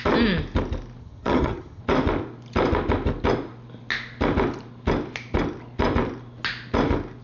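Steady rhythmic knocking, a sharp hit roughly every two-thirds of a second like a slow beat, some hits carrying a short voice-like tail.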